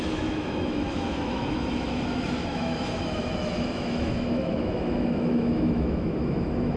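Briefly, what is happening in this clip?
London Underground Northern line 1995-stock tube train pulling into the platform: a steady loud running rumble with a low hum as it slows.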